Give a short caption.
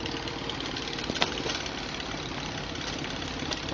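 Hand-made steel-and-brass live steam outboard engine running steadily on steam from a small alcohol-fired boiler, a fast even beat with its propeller spinning in air.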